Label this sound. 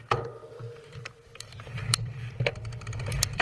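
wind noise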